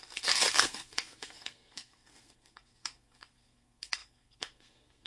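Paper wrapping crinkling as fingers pick at and peel blue painter's tape off a wrapped part: a burst of rustling in the first second, then scattered small crackles and ticks.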